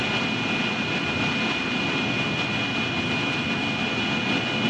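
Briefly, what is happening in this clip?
Yak-42D airliner's three Lotarev D-36 turbofan engines at takeoff power during the climb-out, heard from inside the passenger cabin: a steady loud rush with a constant high whine.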